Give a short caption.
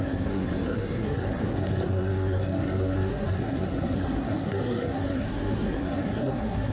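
Diesel truck engine idling: a steady low rumble with a constant hum.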